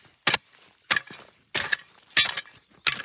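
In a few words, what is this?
knocking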